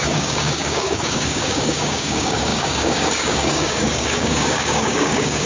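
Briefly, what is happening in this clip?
Water jet from a 150-bar high-pressure washer spraying steadily onto a scooter and wet concrete.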